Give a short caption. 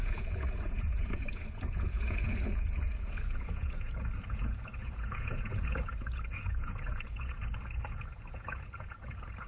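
Water splashing and lapping against a moving kayak's hull.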